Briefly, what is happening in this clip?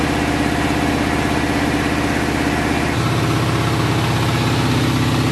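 An engine-driven rice milling machine running steadily while milling paddy, making a continuous loud mechanical hum.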